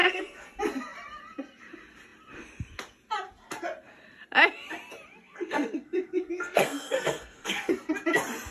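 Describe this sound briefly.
People laughing hard and coughing in repeated fits, the coughing brought on by smoke from food burnt onto the stovetop filling the room.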